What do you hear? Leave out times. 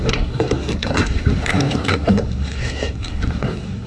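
Scattered knocks and clicks of a landing net and gear being handled against the side of a boat.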